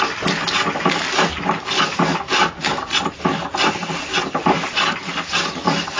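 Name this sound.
knife sharpening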